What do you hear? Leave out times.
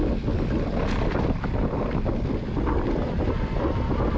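Wind rushing over the microphone of a camera mounted on a mountain bike, with steady tyre noise on the gravel trail and occasional knocks as the bike rides over bumps.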